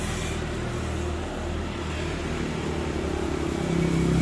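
A motor vehicle engine running steadily, growing louder about four seconds in.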